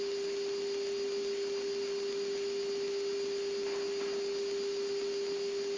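Steady electrical hum at one fixed pitch over faint hiss in the cockpit audio feed, typical of the airliner's 400-cycle AC power leaking into the intercom line.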